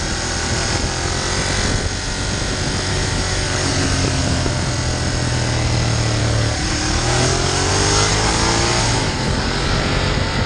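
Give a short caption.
Ducati Monster 1200's L-twin engine running at road speed under the rider, with wind rushing over the microphone.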